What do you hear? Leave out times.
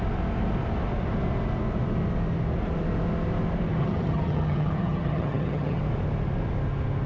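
Yamaha R3's parallel-twin engine running under way, recorded on board, with wind noise over the microphone.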